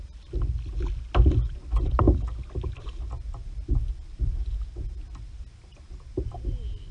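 Scattered knocks and clicks of hands and gear on a plastic fishing kayak, over a steady low wind rumble on the microphone.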